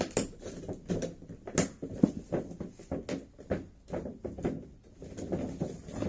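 Hands working at the top flap of a large cardboard Funko Pop box, making irregular taps, scrapes and knocks, the loudest a little over one and a half seconds in.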